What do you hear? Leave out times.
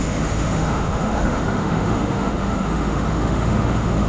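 Engine of a small tracked paddy tractor running steadily as it crawls through a muddy rice field.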